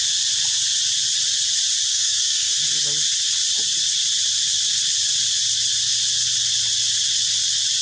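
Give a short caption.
Steady insect chorus, a continuous high-pitched buzz that doesn't change.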